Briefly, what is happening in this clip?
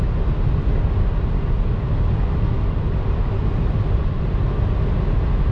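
Steady road and wind noise of a car driving at motorway speed: a constant low rumble that holds level without rising or falling.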